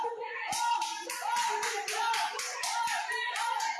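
Rhythmic hand clapping, about four claps a second, starting about a second in. A voice chants the same short phrase over and over beneath it.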